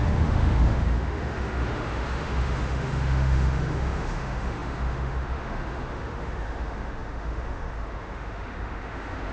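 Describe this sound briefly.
City street traffic ambience.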